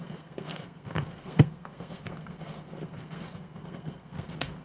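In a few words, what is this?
adhesive tape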